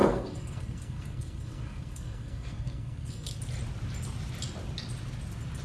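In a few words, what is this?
dog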